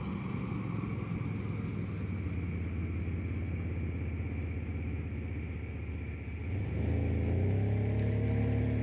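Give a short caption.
Road vehicles passing.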